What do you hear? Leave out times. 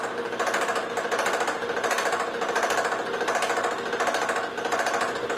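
A milling machine's involute gear cutter is cutting a tooth space in a spur gear built up with silicon-bronze TIG weld, under power feed. It makes an even, rhythmic knocking chatter over a steady machine hum, the sound of an interrupted cut taken conventionally rather than climb-milled.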